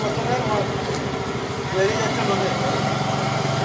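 Small motor scooter's engine idling steadily while stopped, with voices talking over it.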